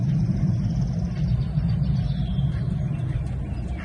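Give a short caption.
Outdoor ambience.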